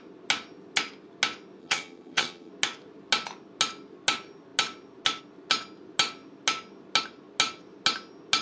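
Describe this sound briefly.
Hand hammer striking the hot end of a bar held upright on the anvil to upset it.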